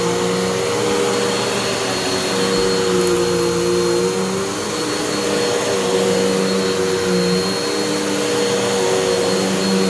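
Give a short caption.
Bissell CleanView OnePass 9595A multi-cyclonic upright vacuum running on carpet, with a steady motor whine.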